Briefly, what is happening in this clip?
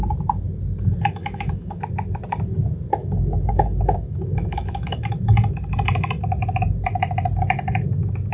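Typing on a Lofree 1% transparent mechanical keyboard: runs of keystrokes clicking in quick clusters with short pauses between them, over a steady low rumble.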